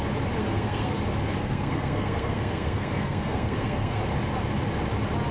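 Cummins ISL9 diesel engine of a 2012 NABI 416.15 (40-SFW) transit bus heard from inside the cabin, running with a steady low rumble.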